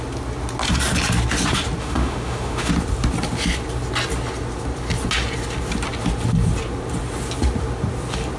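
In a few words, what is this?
kitten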